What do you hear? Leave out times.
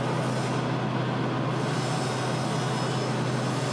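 Steady rushing background noise with a constant low hum underneath, unchanging throughout.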